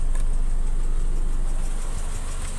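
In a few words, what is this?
car engine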